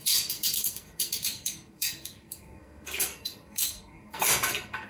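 Dishes and cutlery clinking and knocking as they are handled: a string of irregular sharp clinks with short pauses, thickest in the first second and again near the end.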